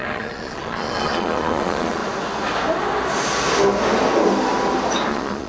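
Steady mechanical noise of industrial machinery running, an even rumble and hiss with a few faint clanks.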